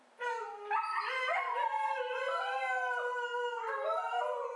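Two Siberian huskies howling together, starting about half a second in. Their long howls waver and step up and down in pitch and overlap each other.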